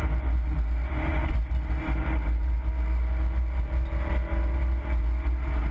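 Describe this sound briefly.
Opel Corsa B rally car heard from inside the cabin at full pace on a stage, its engine revving up again and again and dropping back at each gear change, over a heavy rumble of tyres and road. A few sharp knocks stand out here and there.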